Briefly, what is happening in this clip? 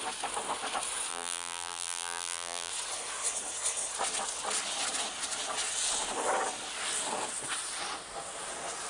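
High-pressure water jet from an HTP-pump car-washing machine blasting a vehicle's tyre and wheel arch. The hiss of the spray swells and dips as the jet moves over the rubber and metal.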